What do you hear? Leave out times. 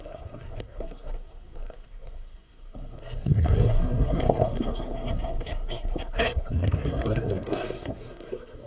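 Scuba diver breathing through a regulator underwater.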